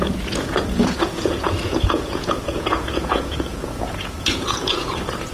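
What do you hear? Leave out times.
Close-miked eating by hand: a mouthful of mutton curry, mushrooms and rice being chewed, with irregular sharp mouth clicks and smacks and occasional crunches.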